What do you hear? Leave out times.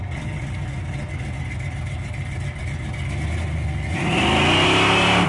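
Classic Chevrolet Chevelle's engine idling with a steady, deep rumble.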